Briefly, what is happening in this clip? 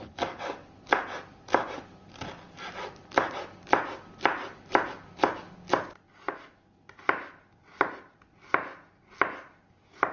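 Large kitchen knife chopping vegetables on a wooden cutting board.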